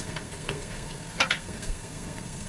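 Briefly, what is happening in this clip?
Scattered sharp clicks and light knocks from a steel plate being rubbed with oil by hand.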